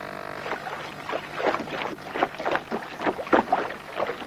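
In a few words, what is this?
boat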